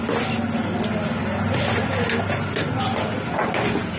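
A few light clicks and clinks of kitchen utensils against a steel kadhai of roasted peanuts, over a low steady hum.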